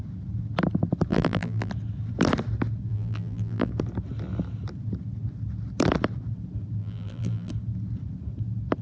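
Irregular sharp clicks and scrapes of a small tool picking glue off a toy train's circuit board, over a steady low hum.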